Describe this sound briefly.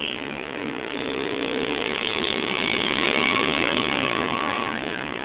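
Street traffic.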